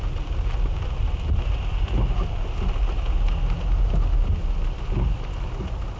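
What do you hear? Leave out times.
Rain pattering on a car's roof and windshield, heard from inside the cabin, with scattered sharp drop ticks over a steady low rumble from the car creeping along in traffic.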